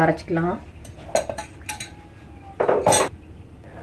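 Glass kitchenware clinking: a small glass bowl and utensils knocking against a large glass mixing bowl of dosa batter, with two sharp clinks about a second in and about three seconds in and a few lighter taps between.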